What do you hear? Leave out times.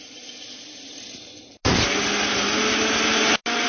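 Roasted urad dal pouring into a steel mixer-grinder jar with a steady hiss.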